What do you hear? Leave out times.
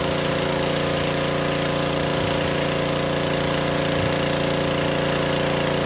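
Pressure washer running steadily, a constant motor hum under the hiss of the water spray.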